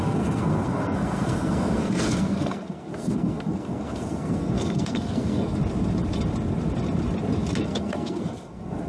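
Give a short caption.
Steady engine rumble heard from inside a pickup's cab, broken by occasional sharp knocks.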